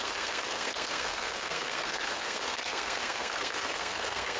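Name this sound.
hiss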